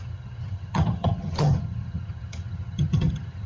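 A few knocks about half a second in, then one sharp, louder thump, followed by scattered light clicks.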